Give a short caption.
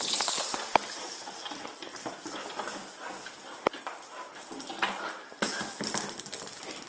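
A kelpie playing with a small ball on a hardwood floor: the ball rattles and rolls across the boards amid scuffling claws and paws.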